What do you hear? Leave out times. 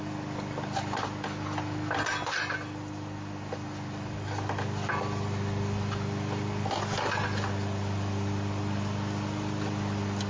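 Plastic engine cover being handled and seated on the engine, making several knocks and rattles, with a steady low hum underneath.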